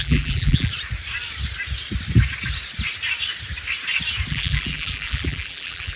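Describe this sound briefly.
A flock of waterfowl calling in a dense, continuous chatter of many small calls, with irregular low rumbling underneath.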